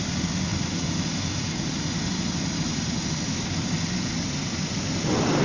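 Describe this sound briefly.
Bandknife foam splitting machine with a vacuum conveyor belt running.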